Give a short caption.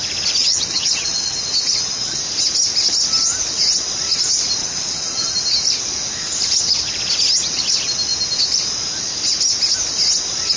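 Dusk forest ambience: a steady high-pitched insect drone with many short chirping calls repeating over it and a soft rising call now and then.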